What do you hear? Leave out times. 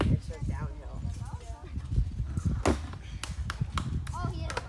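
Sharp knocks of wiffle ball play, about four of them.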